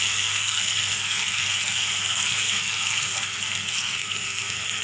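Potato and prawn in a thick poppy-seed and yogurt masala sizzling steadily in a hot frying pan. Water is poured into the pan near the end.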